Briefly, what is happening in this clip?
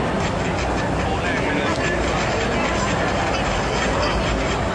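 Murmur of many overlapping voices from spectators and team staff.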